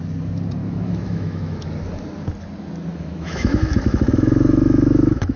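Dirt bike engine idling steadily, then about three seconds in it gets sharply louder with a brief rise in pitch and runs on in a fast, even pulsing.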